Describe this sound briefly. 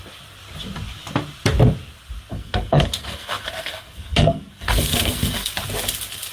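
A pancake frying in a pan, sizzling steadily, with sharp knocks and scrapes of a plastic spatula against the pan.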